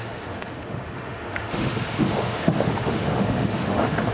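A car's tyres rolling through shallow floodwater and washed-over gravel on a paved road, heard from inside the cabin as a steady splashing hiss. The hiss grows louder about two seconds in, with scattered small knocks from stones.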